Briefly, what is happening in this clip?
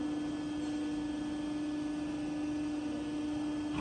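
Hydraulic power unit on a cylinder test bench running: electric motor and pump with a steady hum and whine, working a telescopic hydraulic cylinder.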